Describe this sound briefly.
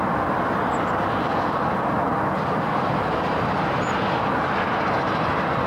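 Steady drone of distant engine noise, with a few faint high chirps.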